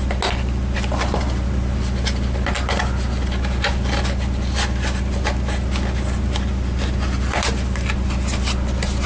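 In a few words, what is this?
cardboard box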